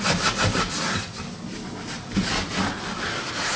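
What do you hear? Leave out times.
Cotton rag wiping over the painted surface of a freshly wet-sanded metal sign: faint, repeated soft rubbing strokes.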